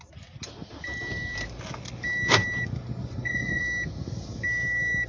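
A car engine starts and runs at idle while a dashboard warning chime beeps four times at an even pace, one steady tone about every second and a bit. A single sharp click comes about two and a half seconds in.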